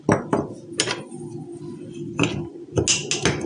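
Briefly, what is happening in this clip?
Metal spoon clinking against a glass mug while stirring powdered gelatin into water so no lumps remain. A faint steady hum comes first.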